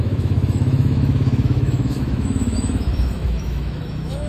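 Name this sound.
motor vehicle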